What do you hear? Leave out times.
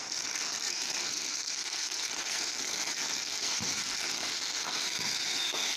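Pyrotechnic castillo tower with spinning firework wheels burning: a loud, steady hissing rush of sparks.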